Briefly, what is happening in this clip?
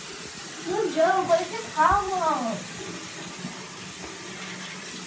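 Bathroom tap running into a sink while someone washes her face at it, a steady hiss of water.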